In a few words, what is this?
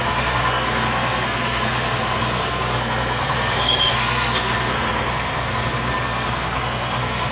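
truck engine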